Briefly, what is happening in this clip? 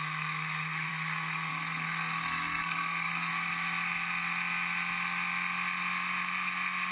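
Onboard sound of a Formula Vee race car's air-cooled Volkswagen 1200 flat-four engine under racing load.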